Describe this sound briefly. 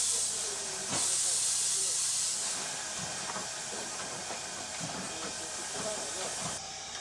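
JNR C57-class steam locomotive C57 1 standing and venting steam with a steady hiss.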